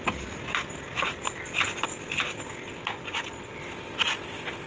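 Kitchen knife slicing peeled raw potato on a plastic cutting board: a string of light, irregular knocks as the blade cuts through and meets the board, the sharpest about three seconds in.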